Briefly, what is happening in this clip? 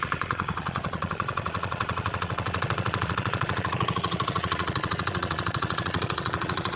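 Small Chinese single-cylinder diesel boat engine running steadily under way, with a loud, rapid, even beat of exhaust pulses.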